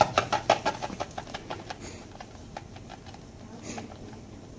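Salt shaken from a canister onto a ball of ice in a steel pot: a quick run of light ticks and patter for about two seconds, then a few scattered ticks.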